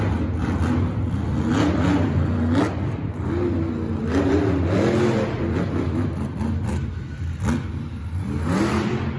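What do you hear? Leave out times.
Monster truck engine revving hard over and over, its pitch climbing and falling with each stab of the throttle as the truck drives the dirt course.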